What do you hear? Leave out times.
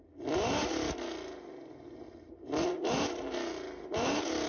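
Mustang GT's 5.0 V8, through catless headers, a Corsa double H pipe and a Corsa Extreme cat-back exhaust, revved in short blips while standing.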